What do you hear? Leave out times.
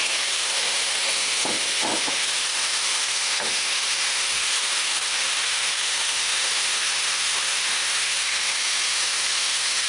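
Victoria perch fillets frying in hot oil in a frying pan, a steady sizzle.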